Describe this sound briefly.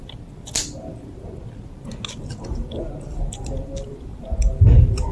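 Scissors snipping thin clear plastic.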